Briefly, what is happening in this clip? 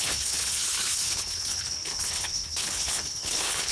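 Steady high-pitched buzz of insects calling.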